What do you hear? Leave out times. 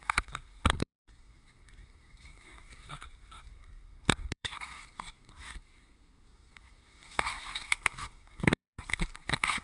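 Downhill mountain bikes passing on a dirt trail: rushing tyre noise that swells as each rider comes by.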